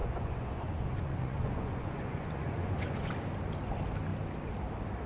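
Steady low hum of a boat's engine out on the water, with wind on the microphone. A few short clicks sound about three seconds in.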